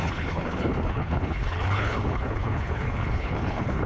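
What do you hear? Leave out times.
A motor scooter running while it is ridden, its engine mixed with heavy wind noise on the microphone. Before that there are a few sharp clicks and knocks.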